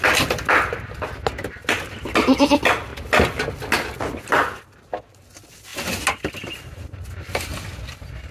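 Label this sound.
goat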